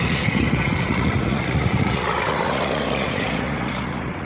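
Low, uneven rumble of a car heard from inside its cabin: engine, road and wind noise. It eases slightly about halfway through.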